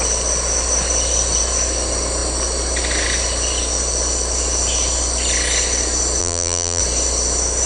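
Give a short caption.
Rainforest insect chorus: a steady, high-pitched pulsing trill.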